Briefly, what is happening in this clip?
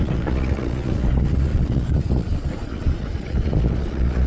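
Wind buffeting the microphone of a mountain bike riding a trail, over a constant rattle and clatter of the bike on rough ground.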